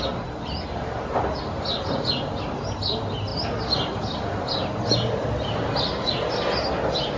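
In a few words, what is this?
bird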